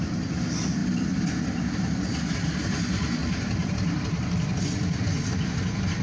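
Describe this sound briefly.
Freight train of covered grain hopper cars rolling past: a steady rumble of wheels on rail with scattered sharp clicks.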